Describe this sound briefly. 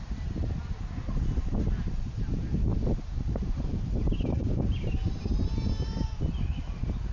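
Birds chirping.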